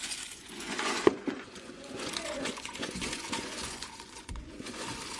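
Dry granola cereal poured into a bowl in two pours, first a light granola with flakes, then a cocoa granola: a dense rattling patter of clusters hitting the bowl, with one sharper clink about a second in.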